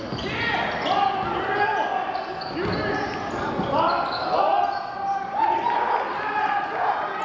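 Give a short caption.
Live gym sound of a basketball game: a basketball bouncing on the hardwood court under a steady babble of crowd voices and shouts.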